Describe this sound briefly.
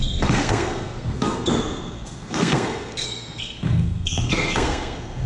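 Squash rally: the ball cracking off rackets and the walls, with shoes squeaking on the hardwood court floor.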